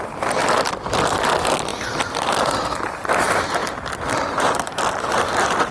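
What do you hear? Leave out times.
Plastic compost sacks crinkling and rustling in irregular bursts as they are lifted, upended and emptied, with compost spilling out onto the soil.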